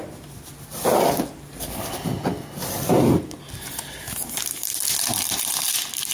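Wrapper of a trading-card pack being torn open and crinkled by hand: two soft rustles, then steady crackling from about five seconds in.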